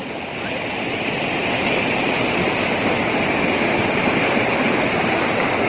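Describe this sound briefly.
Spring-fed mountain stream rushing and splashing over mossy rocks in a small cascade.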